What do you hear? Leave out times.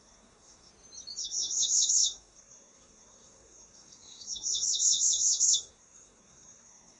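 Grey-breasted prinia (Prinia hodgsonii) singing.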